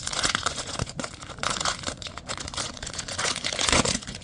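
A trading-card pack wrapper being torn open and crinkled by hand: a dense crackling with a few louder rips, stopping just before the end.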